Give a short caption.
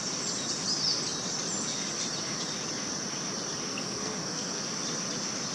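Steady, high-pitched drone of an insect chorus.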